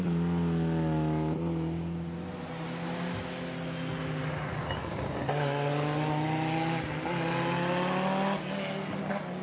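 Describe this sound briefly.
Rally car engines driven hard at full race pace, revving up and dropping off again and again through gear changes and lifts, with tyre noise, as several cars run through the stage one after another.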